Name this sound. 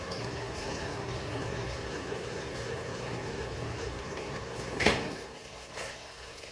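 water tap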